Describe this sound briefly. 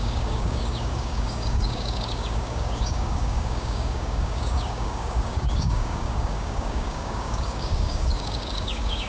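Small birds chirping and trilling now and then, over a low steady rumble of outdoor background noise.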